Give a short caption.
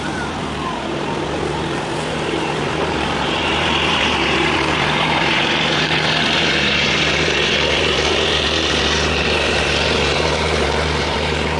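The 11,714 TEU container ship YM TOGETHER passing close under way.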